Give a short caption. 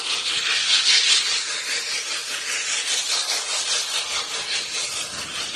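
Rack-railway steam locomotive of the Schneebergbahn working hard, its exhaust a fast, continuous run of beats that fades gradually as the train draws away.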